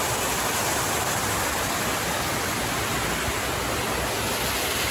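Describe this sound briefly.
Steady rush of water from a fast-flowing mountain stream, an even hiss with no breaks.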